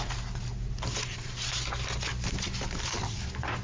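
Paper pages of a paperback picture book rustling and crinkling as it is opened and handled, with a sharp tap about three seconds in, over a steady low hum.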